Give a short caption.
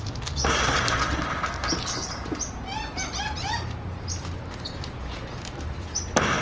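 Young Portuguese Podengo puppies playing in a plastic sandbox lid.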